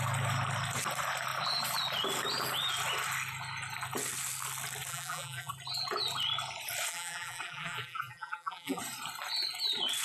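Fish curry in a steel wok being stirred with a wooden spatula: wet sloshing and bubbling of the sauce, with a couple of sharp knocks of the spatula against the pan.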